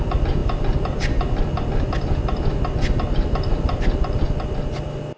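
A clock ticking: rapid light ticks with a sharper click about once a second, over a steady low hum. It cuts off abruptly near the end.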